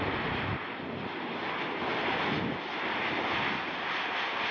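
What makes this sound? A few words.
turboprop airplane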